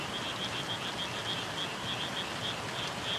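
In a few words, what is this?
frogs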